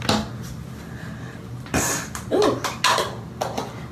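An elastic hair tie popping off while hair is being pulled back, among a few sharp clicks and knocks, with a brief startled vocal sound.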